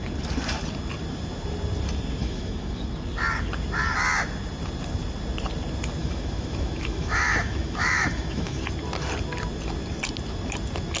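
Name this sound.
crow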